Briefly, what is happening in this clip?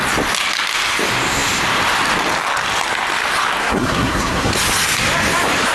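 Ice hockey skate blades scraping and gliding on rink ice, close to a helmet-mounted camera, with a few sharp knocks from sticks during play.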